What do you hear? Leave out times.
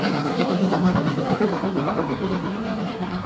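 Steam locomotive hauling a train of coaches past.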